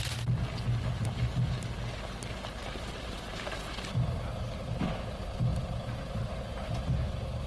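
A fast, evenly repeating burst of full-auto airsoft fire that stops about half a second in, followed by a low rumble with irregular dull thumps.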